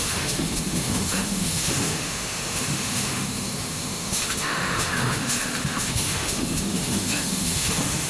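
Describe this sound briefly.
Automatic facial tissue bundling machine running, a steady hum with frequent clicks and knocks of its moving parts.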